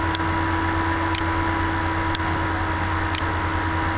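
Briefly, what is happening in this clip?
A few faint computer mouse clicks, some in quick pairs, over a steady low electrical hum and hiss.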